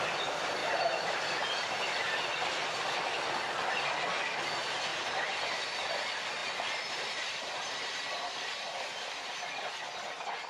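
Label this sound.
train carriages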